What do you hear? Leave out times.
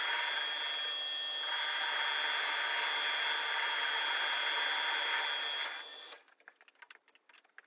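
Metal lathe turning a steel rod: a steady cutting noise with a constant high whine as the tool smooths the bar, which the machinist takes as the sound of really bad quality steel.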